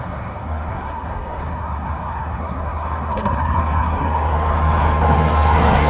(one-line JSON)
{"title": "Schwäbisch Gmünd, Deutschland - B 29", "date": "2014-05-12 12:15:00", "description": "Bundesstraße (federal highway) near HfG", "latitude": "48.79", "longitude": "9.76", "altitude": "304", "timezone": "Europe/Berlin"}